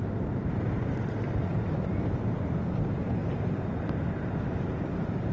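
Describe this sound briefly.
Steady low rumble of a boat under way on open water, mixed with wind buffeting the microphone.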